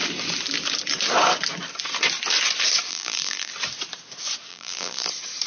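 A sheet of paper rustling and crinkling as it is handled and laid flat onto a plastic toy's design platform, in irregular bursts with a few sharp ticks.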